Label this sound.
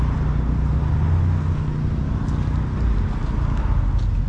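car engine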